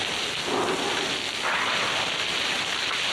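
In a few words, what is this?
water hose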